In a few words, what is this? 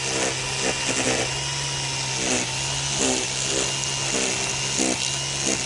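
string trimmer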